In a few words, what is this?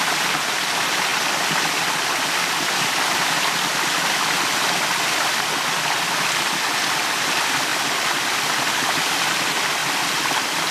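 stream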